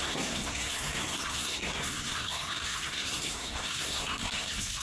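Running water trickling steadily in a small waterway.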